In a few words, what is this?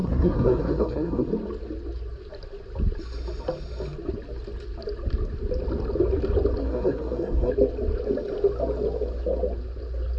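scuba bubbles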